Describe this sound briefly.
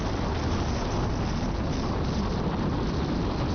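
Steady road and wind noise of a Chevrolet S10 pickup driving at speed, heard from inside the cab. The noise is heavy in the low range and unchanging, with no separate knocks or events.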